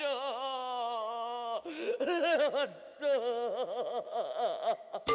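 A performer's voice wailing and sobbing in lament, the pitch wavering and breaking into sobbing phrases. Near the end a few sharp strikes and a steady held note start up.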